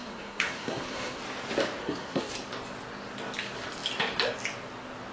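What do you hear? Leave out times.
Close-miked mouth sounds of fingers being licked and lips smacking while eating.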